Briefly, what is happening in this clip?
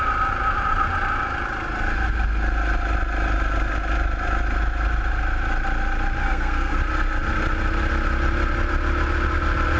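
Sodi RX7 rental go-kart's engine heard from on board at racing speed, its pitch rising and falling again and again as the throttle is opened and lifted through the corners.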